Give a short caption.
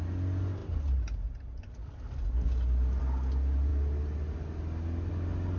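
Toyota Land Cruiser driving, heard from inside the cabin: a steady low engine drone with road noise.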